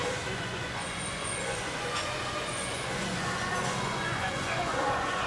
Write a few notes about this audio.
in a small alley, There are nearby temple festivals, traffic sound, Zoom H4n + Rode NT4